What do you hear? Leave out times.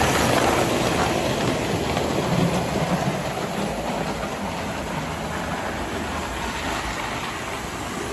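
Model ALCO diesel locomotives and cars running on three-rail tinplate track.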